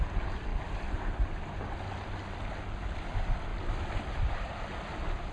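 Wind buffeting the microphone with an uneven low rumble, over a steady wash of small waves lapping the lake shore.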